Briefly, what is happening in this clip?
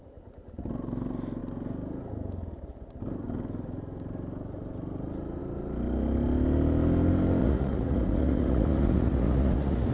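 Yamaha Lander 250's single-cylinder four-stroke engine idling steadily at a standstill.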